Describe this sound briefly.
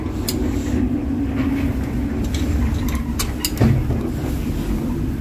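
Metal coin slide of a coin-operated card vending machine being handled, giving scattered clicks and knocks.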